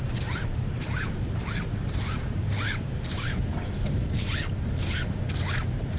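Magnet-fishing rope hauled hand over hand through rubber-palmed work gloves: a short rasping zip with each pull, about two to three a second, over a steady low rumble.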